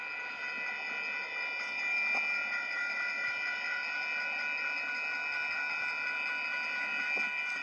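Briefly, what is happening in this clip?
Railroad crossing bell ringing on without pause, with several overtones held steady. The crossing is malfunctioning: its warning keeps sounding with no train present.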